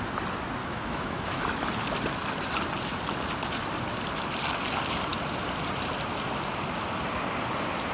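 Steady rushing of a river running over a gravel bed, with a few faint clicks in the first half.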